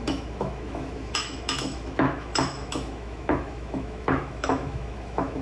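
A utensil clinking against a small glass bowl while stirring frosting: a dozen or so sharp, uneven clinks, each with a short ring.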